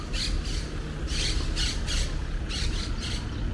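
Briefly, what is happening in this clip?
Birds chirping in short, repeated calls over a steady low rumble of street traffic.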